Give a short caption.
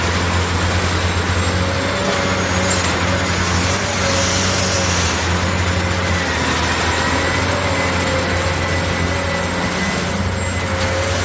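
Heavy construction machinery's diesel engine running steadily: a continuous low drone with a thin steady whine above it.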